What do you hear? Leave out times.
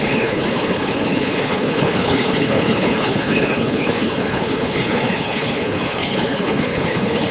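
Double-stack intermodal well cars of a freight train rolling past on the rails: a steady, unbroken rumble and clatter of steel wheels on track.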